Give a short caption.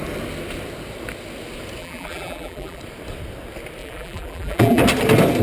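A long steel rail with a small motor housing dropped and shoved into a pickup truck's scrap-filled metal bed.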